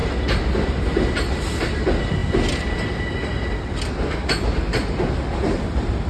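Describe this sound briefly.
Long Island Rail Road commuter train running along the tracks: a steady low rumble with irregular sharp clacks of wheels over rail joints and switches.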